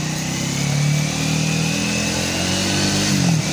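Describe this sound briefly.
Motorcycle engine pulling away and accelerating.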